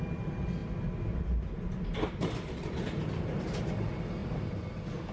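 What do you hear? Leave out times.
Nuremberg tram running along the rails.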